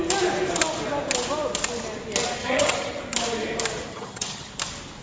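Two double dutch ropes turned in alternation, slapping a hardwood gym floor in a steady rhythm of about two sharp taps a second.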